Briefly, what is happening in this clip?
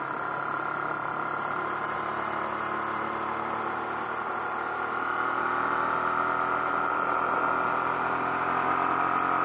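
Honda NT700V's V-twin engine running at road speed, its note rising and falling as the throttle opens and closes through the curves, with several brief dips.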